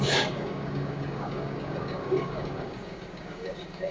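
Small 3 HP rice and dal mill running steadily, its electric motor giving a low, even hum. A short hiss comes about a third of a second in.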